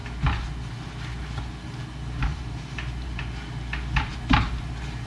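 Paper towels being pressed and patted over wet fish to blot them dry: soft rustling with a few scattered light taps, over a low steady hum.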